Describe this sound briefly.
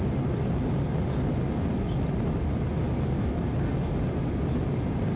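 Jet airliner cabin noise: a loud, steady low roar of the engines and rushing air, unchanging throughout.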